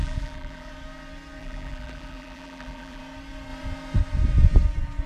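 A steady mechanical hum made of several level tones, with a few low dull thumps on the microphone about three and a half to four and a half seconds in.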